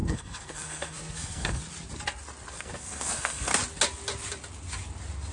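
Clear plastic wrapping crinkling and rustling as a portable gas stove is handled and lifted out of its bag and carrying case, with scattered sharp crackles and small knocks throughout.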